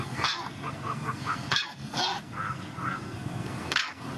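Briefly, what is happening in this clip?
An animal giving an irregular series of sharp barks mixed with short high yelps.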